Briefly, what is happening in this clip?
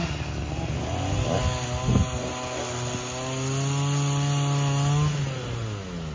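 Two-stroke petrol pole saw cutting branches.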